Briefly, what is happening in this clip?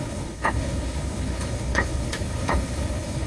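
Machete blade chopping into a small piece of wood on a wooden block: about nine sharp wooden knocks at uneven intervals.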